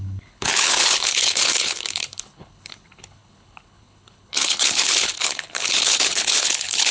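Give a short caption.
Crinkling of a clear plastic bag as it is handled and opened around a set of makeup brushes. It comes in bursts.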